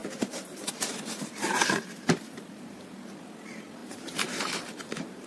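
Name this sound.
craft knife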